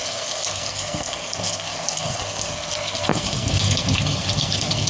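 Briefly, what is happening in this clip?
Bread sandwiches frying in melted butter in a preheated pan: a faint, steady sizzle with fine crackling.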